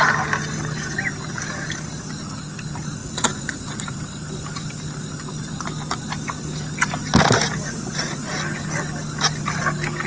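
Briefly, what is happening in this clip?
Wet nylon gill net being handled in a small boat as fish are worked free: water splashing and dripping off the net.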